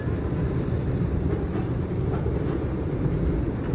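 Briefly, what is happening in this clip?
Freight train rolling past with a steady, loud rumble of wheels on the rails.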